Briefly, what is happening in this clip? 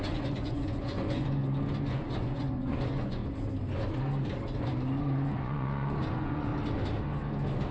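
Jeep Cherokee prerunner heard from inside the cab while driven hard over rough desert dirt. The engine runs under load.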